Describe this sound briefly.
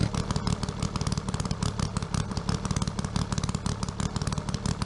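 Homemade 60 cc three-cylinder model engine, built after a large ship's diesel, running steadily at a fast even beat.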